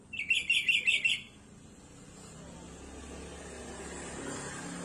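Sooty-headed bulbul gives a quick run of about six chirping notes lasting about a second, near the start. Afterwards a vehicle passes, its sound swelling and fading.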